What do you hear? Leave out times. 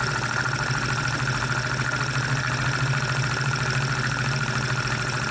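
KONTAX KS18 beta-type Stirling model engine running steadily: an even, fast mechanical whir from its displacer, piston and linkage.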